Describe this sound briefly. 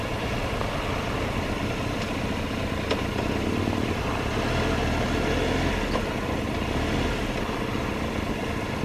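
Triumph Tiger Explorer 1200 motorcycle's three-cylinder engine running steadily on the ride.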